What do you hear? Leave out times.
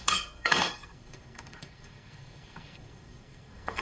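A few sharp metal clicks and clinks of parts being handled.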